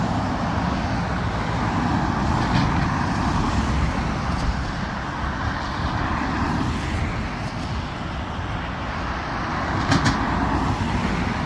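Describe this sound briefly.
Jet airliner engines running, a steady noise with a deep rumble that swells and ebbs.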